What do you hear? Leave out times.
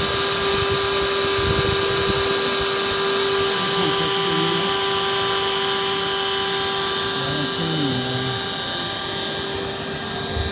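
A Dremel-style handheld rotary tool, used as the spindle of a DIY CNC mill, switched on and winding up to a steady high whine.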